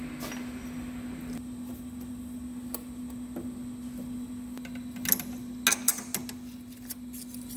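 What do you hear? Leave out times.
Scattered metallic clicks and clunks as steel parts and a tool holder are handled and fitted on a metal lathe's tool post, over a steady machine hum.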